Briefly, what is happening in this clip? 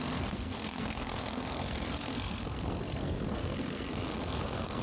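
Several racing go-kart engines buzzing at speed as the pack laps the track.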